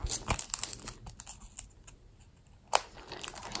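Clear plastic sleeve around a sheet of planner stickers crinkling and crackling as it is handled and opened, a run of small sharp crackles followed by a quieter moment and a single sharp snap about three seconds in.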